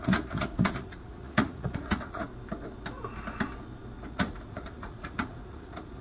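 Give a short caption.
Irregular runs of sharp clicks from a ratcheting hand tool, likely a screwdriver, turning a hose clamp on a black drain hose.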